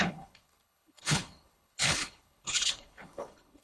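A few brief, faint knocks and rustles of kitchen items being handled and set down: a quick cluster at the start, then three short separate sounds spread through the rest.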